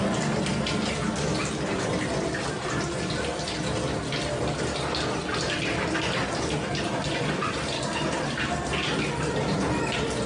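Kitchen tap running into a stainless steel sink while an apple is rubbed and rinsed under the stream, with water splashing off the hands and fruit.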